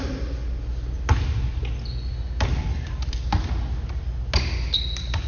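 Basketball bouncing on a hardwood gym floor: single, irregularly spaced thuds with a short echo, about one a second. Two brief high squeaks, about two seconds in and near the end.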